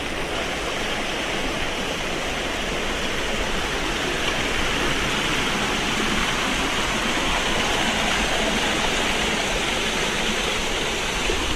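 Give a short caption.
Shallow rocky forest stream running over small cascades and riffles: a steady rush and babble of water.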